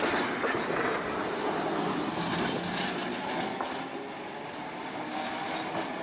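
Tosaden streetcar pulling away and running off along its street track, motor hum and wheels rolling on the rails with a few clicks, fading as it moves away.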